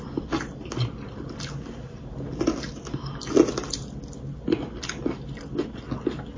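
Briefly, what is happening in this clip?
People chewing food close to the microphone.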